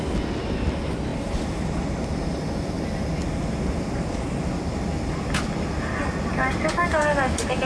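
Steady low rumble of an airliner's cabin after landing, the engines and air system running. A voice starts talking near the end.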